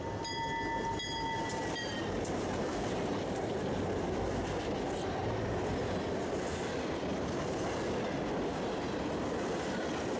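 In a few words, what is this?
freight train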